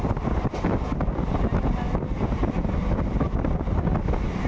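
Express passenger train in motion, heard from on board: the steady running noise of wheels and coaches with rapid rattling, and wind buffeting the microphone.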